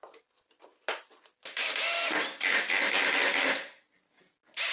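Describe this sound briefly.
Cordless drill-driver sinking screws into plywood frame pieces.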